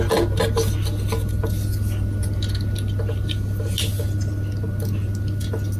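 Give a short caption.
Small hard-plastic LEGO pieces clicking and clattering as they are handled and pressed onto a partly built model car.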